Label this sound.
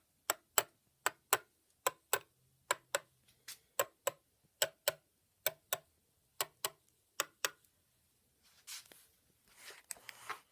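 fret tapping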